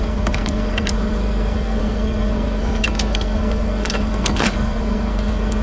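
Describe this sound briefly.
Bucket truck engine running steadily at idle.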